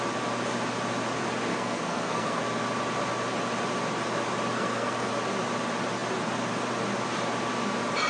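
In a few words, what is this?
room hum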